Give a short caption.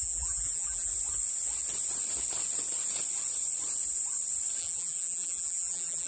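Steady high-pitched insect drone.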